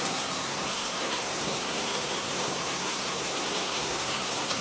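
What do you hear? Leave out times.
Steady rain: an even hiss with scattered faint ticks of drops.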